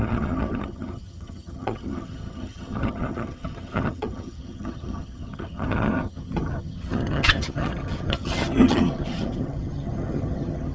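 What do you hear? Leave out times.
Gas torch brazing copper refrigerant pipe joints on an air-conditioner compressor.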